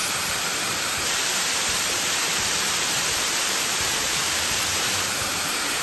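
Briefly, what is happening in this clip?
Waterfall: a steady rush of water falling over rock.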